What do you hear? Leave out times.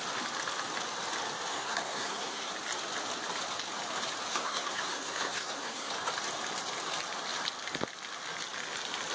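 Heavy rain pouring onto standing water and ground, a steady hiss thick with the patter of drops.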